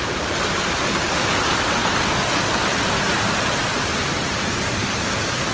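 Steady rush of flowing stream water, an even noise with no breaks.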